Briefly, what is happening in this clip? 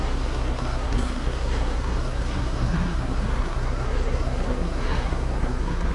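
BMW Z4 being driven: steady engine and road rumble, heaviest in the low end.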